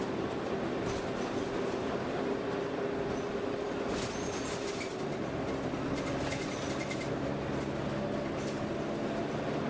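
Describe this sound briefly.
Cummins M11 inline-six diesel of a Dennis Dragon double-decker bus running under way through its Voith DIWA 863.3 automatic gearbox, heard from beside the radiator. Several tones in the engine and driveline note slowly slide in pitch.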